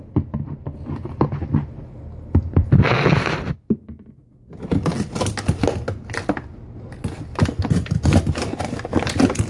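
Rummaging in a wooden cabinet: dense light clicks, knocks and rustling as items are moved about, with a louder crinkling rustle about two and a half seconds in and a short lull just after.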